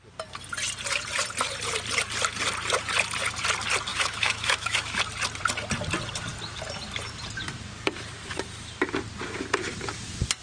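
Water poured from a large plastic jug into an aluminium pot, splashing and trickling steadily as the pot fills. Near the end a sharp click, followed by a steady hiss.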